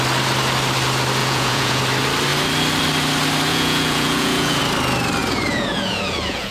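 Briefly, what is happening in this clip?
Freshly rebuilt supercharged nitromethane Top Fuel dragster engine running its warm-up.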